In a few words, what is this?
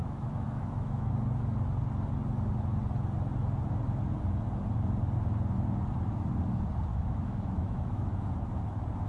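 traffic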